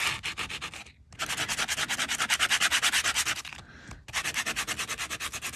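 A nail buff rubbed in quick back-and-forth strokes over inked, embossed metal tape, sanding the alcohol ink off the raised design so the bare metal shows through. The scratchy rubbing stops briefly twice, about one and three and a half seconds in.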